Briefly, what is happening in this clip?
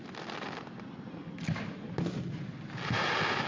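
Fireworks finale: aerial shells bursting overhead in a rapid, irregular run of sharp bangs, with hissing and crackling between them.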